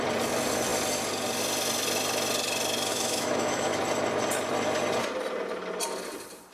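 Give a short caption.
Wood lathe running with a turning tool cutting into a spinning wooden disc, a dense scraping noise over the motor's steady hum, as the recess for the LED ring is trimmed to fit.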